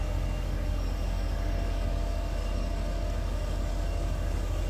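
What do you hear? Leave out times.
Diesel engine of a Hamm 3410 single-drum road roller running steadily close by.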